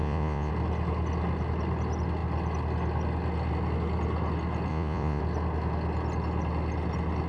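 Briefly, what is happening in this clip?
Tractor engine running steadily under load while pulling a Hennipman two-row sweet potato harvester, with a constant light clatter from the harvester's digging chain elevator as soil and tubers shake through it.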